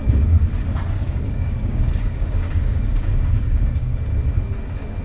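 Air-electric PCC streetcar running along the track, heard from inside the operator's cab: a steady low rumble.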